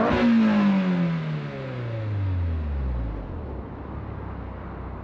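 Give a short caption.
Exhaust of a 2006 Honda S2000 (AP2) 2.2-litre four-cylinder through an ASM I.S.Design silencer kit. The engine runs at low revs with small rises and falls.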